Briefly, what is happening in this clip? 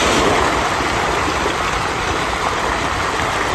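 A dense shoal of pond fish thrashing at the surface in a feeding frenzy, a continuous churning splash.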